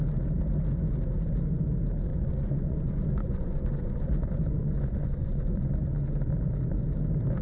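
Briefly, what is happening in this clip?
Steady rush of wind on the microphone with the rumble of a Brompton folding bike's tyres on asphalt, riding downhill at speed. A deep, even roar without breaks.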